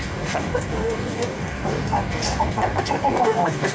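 Aseel chickens clucking: a short high-pitched call right at the start, then a run of low clucks in the second half.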